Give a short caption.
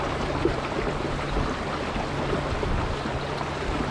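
Water rushing and splashing steadily along the hull of a Hobie Pro Angler fishing kayak under way, with a faint low hum underneath.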